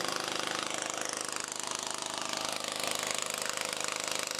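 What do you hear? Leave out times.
An engine running steadily at a constant speed.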